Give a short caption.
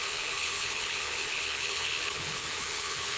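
Small handheld rotary tool with a felt polishing bit running steadily, giving an even hiss with a faint whine.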